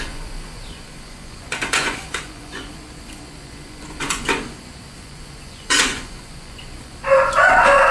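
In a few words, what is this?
rooster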